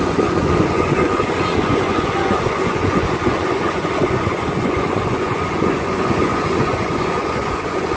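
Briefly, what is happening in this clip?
Steady mechanical hum with a faint constant high whine, unbroken throughout.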